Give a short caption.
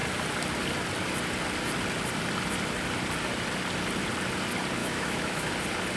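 Water pouring steadily over a small stepped weir into the river, a constant even rush with no pauses.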